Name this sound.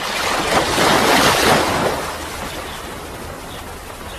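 water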